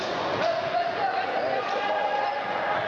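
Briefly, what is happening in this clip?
A basketball bouncing on a hardwood gym floor as it is dribbled, under a constant background of spectators' voices and calls.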